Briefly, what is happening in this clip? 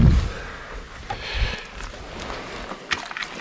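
Canoe being paddled across a pond: irregular paddle strokes splashing and dripping, with occasional knocks against the hull.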